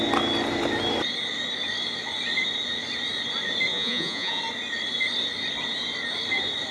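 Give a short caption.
Steady, high-pitched night chorus of insects and frogs, with a few faint knocks.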